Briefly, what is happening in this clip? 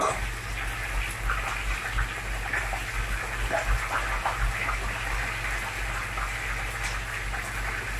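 Spiced stock bubbling at a boil in an aluminium pot, a steady hiss with many small irregular pops.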